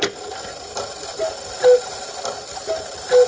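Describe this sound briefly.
Cuckoo clock mechanism.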